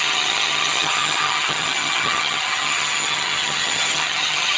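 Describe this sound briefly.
Sawmill band saw running steadily, its blade ripping lengthwise through red meranti boards as they are fed through.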